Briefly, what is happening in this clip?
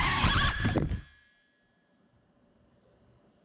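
A Cinelog35 cinewhoop FPV drone's motors and ducted props whine loudly, their pitch rising and falling with throttle.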